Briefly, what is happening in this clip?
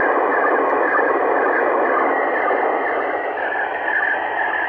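Amateur radio transceiver giving out receiver static.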